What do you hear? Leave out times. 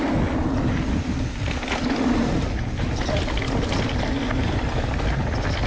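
Wind buffeting a GoPro action camera's microphone during a fast mountain-bike ride, with a steady low rumble of tyres on dirt and frequent knocks and rattles from the bike going over bumps.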